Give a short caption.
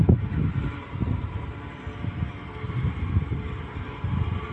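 Tata Hitachi 210 excavator's diesel engine running under load as the hydraulic boom and bucket dig and lift soil, with a few sharp clanks.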